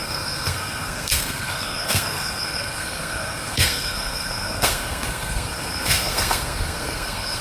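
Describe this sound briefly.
Sharp knocks or clicks, about ten at irregular intervals.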